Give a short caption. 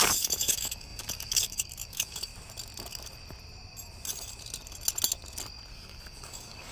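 A steady, high-pitched chorus of evening insects, crickets or katydids, under short rustles and sharp clicks from fishing tackle being cast and reeled.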